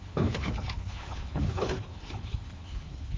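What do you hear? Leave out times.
Strips of OSB board knocking and sliding against an OSB tabletop as they are handled: a few separate wooden knocks.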